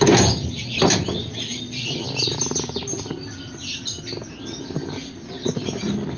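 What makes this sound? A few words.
control lever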